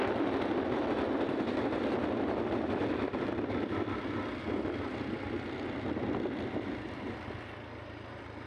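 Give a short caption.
Wind rushing over the microphone of a phone on a moving motorbike, with the bike's engine running underneath.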